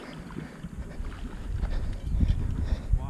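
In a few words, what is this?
wind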